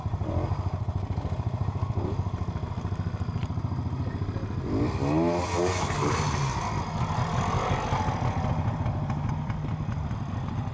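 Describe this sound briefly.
Classic trials motorcycles running, idling and blipping as riders work through a rocky section.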